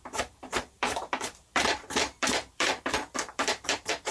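Chef's knife chopping garlic on a plastic cutting board: a quick, uneven run of knocks, about three or four a second, as the cloves are minced.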